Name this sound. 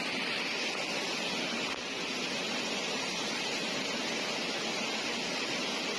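flowing water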